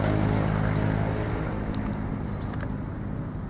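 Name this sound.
engine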